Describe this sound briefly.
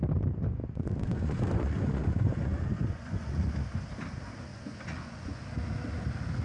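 Old farm tractor's engine running as it tows a loaded water-tank trailer, heavily buffeted by wind on the microphone.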